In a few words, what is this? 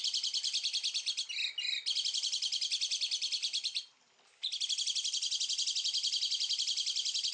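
songbird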